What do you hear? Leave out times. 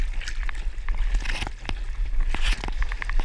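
Seawater rushing and splashing around a surfboard, heard close up through a mouth-mounted GoPro.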